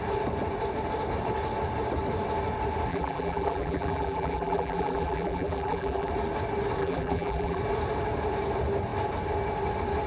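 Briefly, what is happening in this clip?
Interior running sound of the Jomo Electric Railway DeHa 101, a resistance-controlled electric car with nose-suspended traction motors (Shibaura SE-132B), powering up a grade: a loud, steady whine of the motors and gearing over the rumble of wheels on rail.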